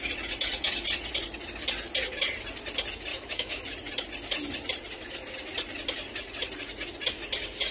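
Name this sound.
egret nest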